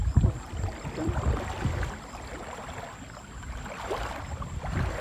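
Muddy river water sloshing and trickling around a wading man's legs as he hauls a cast net in through the shallows, with a few low thuds in the first half-second.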